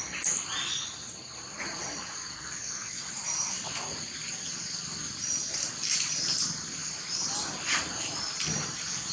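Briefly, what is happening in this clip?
Outdoor ambience of insects and birds: a steady high insect drone.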